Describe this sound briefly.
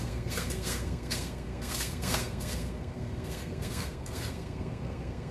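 A Devon Rex kitten raking granular litter with its front paws in a disposable aluminium foil pan.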